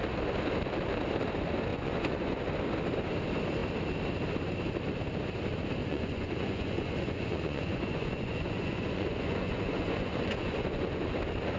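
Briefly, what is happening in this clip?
Steady wind rush and engine noise of a motorcycle at riding speed, picked up by a camera mounted on the bike.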